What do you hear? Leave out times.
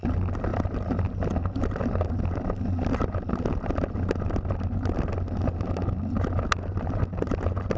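Mountain bike riding down a rocky dirt trail: a steady low rumble and rattle from the bike and its mounted camera, with many sharp clicks and knocks as the wheels hit rocks, and wind on the microphone.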